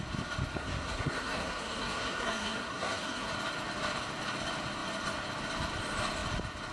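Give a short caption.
Electric RC buggy's brushless motor (8.5-turn, on a 2S LiPo) running around a dirt track, a steady mechanical whine and drivetrain noise.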